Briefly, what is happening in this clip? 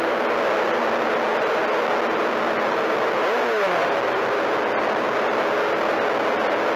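Four-cylinder Mini-Stock race car engine running hard at race speed, heard from inside the car.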